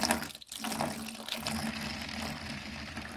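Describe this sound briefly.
Water pouring in a steady stream into a plastic bucket of soapy water, splashing as it fills.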